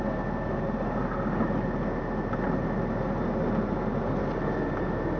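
Steady low rumble of an armoured vehicle's engine running at idle, heard from the open gun turret, with a faint steady high whine over it.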